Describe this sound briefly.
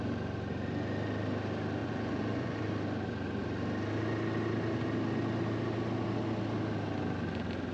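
Ski-Doo Tundra 600 ACE snowmobile's three-cylinder four-stroke engine running steadily while riding along a snowy trail.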